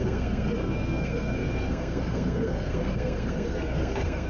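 Inside a NefAZ 5299 city bus, its Mercedes-Benz M906 LAG straight-six compressed-natural-gas engine running with a steady low drone. There is one brief click a little past four seconds.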